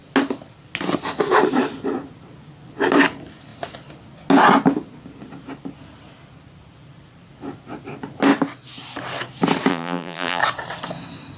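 Hands handling cosmetics on a table: four sharp clacks as plastic compacts and a cardboard box are picked up and set down, with rustling and scraping between.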